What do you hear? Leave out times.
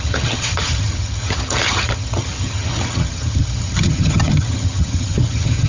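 Close-by rustling and soft bumps.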